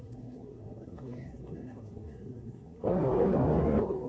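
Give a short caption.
Military jet aircraft rumbling over a training range, swelling and fading.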